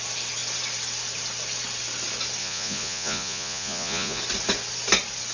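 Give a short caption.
Flour-dredged pork chops frying in hot oil in a skillet: a steady sizzle.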